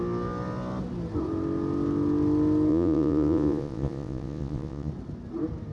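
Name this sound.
car engine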